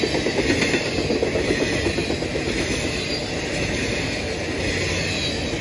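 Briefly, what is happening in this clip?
Double-stack intermodal freight train rolling past close by: a steady rumble and clatter of the well cars' wheels on the rail.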